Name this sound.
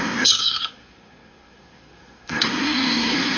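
electric motor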